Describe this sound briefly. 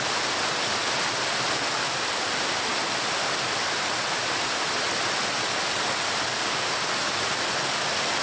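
Waterfall cascading over rocks: a steady, even rush of water.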